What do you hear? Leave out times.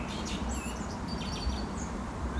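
Common blackbird singing.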